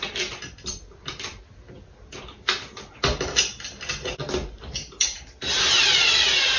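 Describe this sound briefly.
Porter-Cable cordless drill driving a mounting screw into a ceiling fan's base plate. Small clicks and taps of the screw and plate being handled come first.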